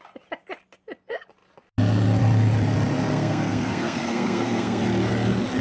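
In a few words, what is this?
jigsaw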